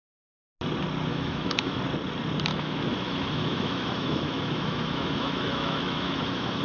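Steady mechanical hum with a hiss over it, starting and cutting off abruptly, with two faint ticks around two seconds in.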